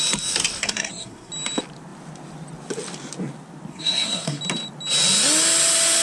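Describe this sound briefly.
Power drill with a screwdriver bit backing out screws.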